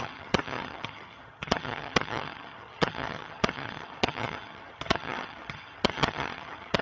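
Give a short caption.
Hallmark Witches Tongue 110-shot firework barrage cake firing.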